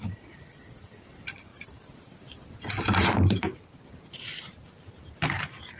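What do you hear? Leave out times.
Handling noises of a power-supply circuit board and tools being moved on a workbench.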